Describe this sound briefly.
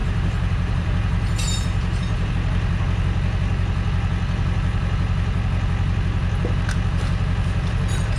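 Tow truck engine idling steadily, with a few light clicks and rattles over it.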